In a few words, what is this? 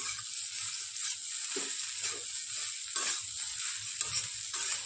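frying food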